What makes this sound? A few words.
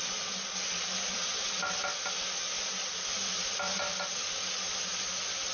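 water tap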